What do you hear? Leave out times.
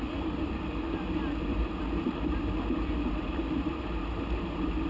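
Steady rushing of a mountain river flowing over stones, an even noise with a low rumble.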